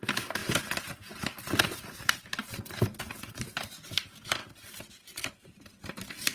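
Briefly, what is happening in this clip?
A sheet of paper being folded and creased by hand: irregular rustling and crinkling with sharp little crackles as the folds are pressed flat, broken by brief pauses.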